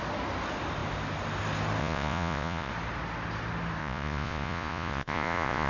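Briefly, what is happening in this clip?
Outdoor ambience of distant road traffic.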